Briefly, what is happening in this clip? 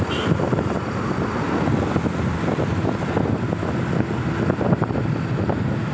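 Steady rush of traffic and road noise heard from a moving vehicle, with wind buffeting the microphone.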